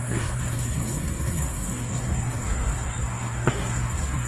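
A cat eating watermelon, making faint, small chewing and licking sounds over a steady low background hum, with one small click about three and a half seconds in.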